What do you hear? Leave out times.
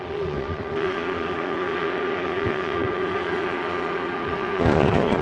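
Steady whine of flight-line machinery beside a parked aircraft, one held tone with overtones, over faint background voices.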